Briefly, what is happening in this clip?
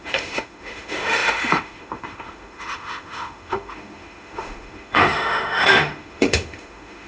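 Rustling and light knocks of a cardboard pastry box being handled.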